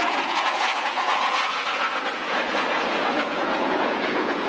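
Four Blue Angels F/A-18 Hornet jets flying low in tight diamond formation: a loud, steady jet roar with a rough crackle, growing louder near the end as they close in.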